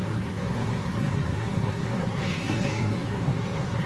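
Rolled oats being stirred and toasted in butter in a nonstick frying pan with a spatula, over a steady low hum.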